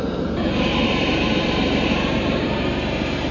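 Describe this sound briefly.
Oxy-fuel cutting torch running steadily as it cuts through steel plate.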